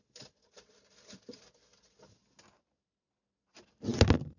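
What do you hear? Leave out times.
Handling noise inside a car.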